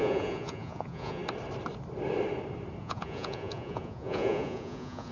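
A person breathing softly close to the microphone, breaths coming about once a second, with a few faint clicks.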